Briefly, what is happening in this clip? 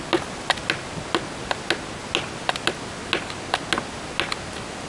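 Mallet striking the handle of a bookbinding awl, driving it through paper into a plywood board to punch sewing holes for a handmade book.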